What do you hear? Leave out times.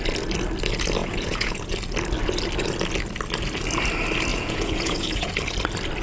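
Water pouring in a steady stream from a plastic measuring jug into a plastic bucket of casting plaster powder, the first stage of mixing the plaster.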